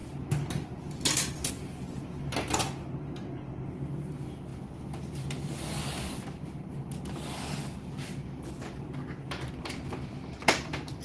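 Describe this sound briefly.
Irregular plastic clicks, knocks and snaps as the covers of an HP LaserJet printer are pried with a screwdriver and handled during disassembly, over a steady low hum.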